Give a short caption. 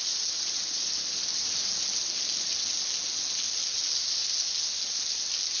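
Heavy monsoon rain pouring steadily.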